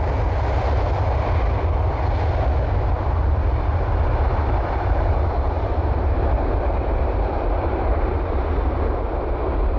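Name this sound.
jet engine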